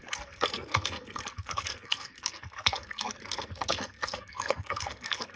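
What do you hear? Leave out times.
A dog lapping water from a stainless steel bowl, a steady run of quick wet laps and splashes against the metal.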